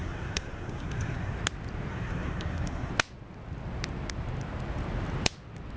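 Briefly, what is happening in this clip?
Wood campfire burning: a steady hiss of flames with sharp, irregular pops and crackles from the burning logs, a few of them louder than the rest.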